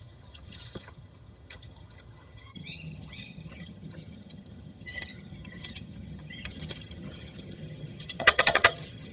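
Metal clinks and taps as the loader's rear brace and bolts are worked into place under a garden tractor's rear axle, ending in a quick, loud rattle of metal clanks about a second before the end. A bird chirps a few times.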